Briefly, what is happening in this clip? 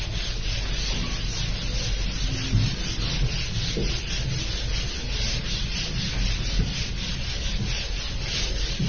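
A hand-held whiteboard eraser rubbing across the board in steady, repeated back-and-forth strokes, wiping off marker writing.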